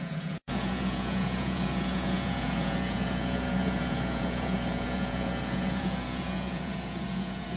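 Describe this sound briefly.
1974 Mercury 4 hp single-cylinder two-stroke outboard running steadily in a test barrel, sounding healthy.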